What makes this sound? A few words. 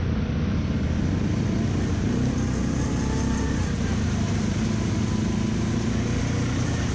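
ATV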